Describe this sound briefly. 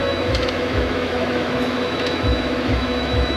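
A 3D printer at work: its stepper motors whine and buzz in notes that change with each move, over a steady hum, with small ticks now and then.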